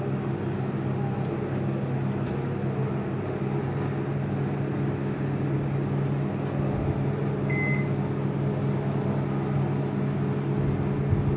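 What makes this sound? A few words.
oven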